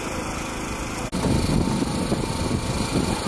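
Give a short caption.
Small petrol engine running steadily at an even pitch, with two abrupt breaks in the sound.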